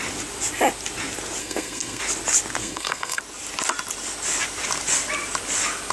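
One-week-old rough collie puppies making small squeaks and suckling noises, with a cluster of sharp clicks a little past the middle.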